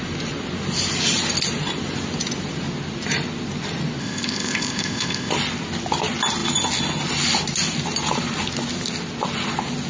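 Hands mixing wheat flour and water into atta dough in a ceramic bowl: soft rubbing and squeezing of damp flour, with scattered light clinks of a metal bangle against the bowl.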